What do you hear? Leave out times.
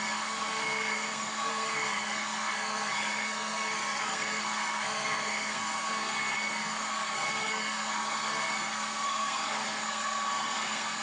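Vertical slow juicer running steadily, its motor giving an even hum as the auger crushes pineapple chunks.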